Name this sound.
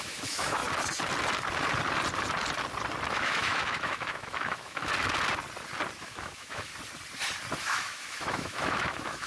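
wind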